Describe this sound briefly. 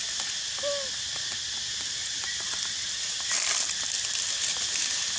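Dry leaf litter crackling and rustling underfoot in short bursts.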